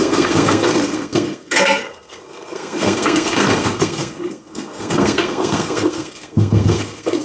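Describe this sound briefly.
Broken concrete and rubble being scraped, knocked and clattered by hand, an irregular run of scrapes and knocks with short pauses.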